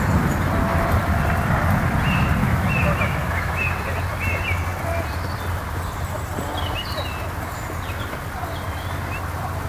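Outdoor ambience: a steady low rumble with small birds chirping in the background, ending in a quick run of about half a dozen short chirps near the end.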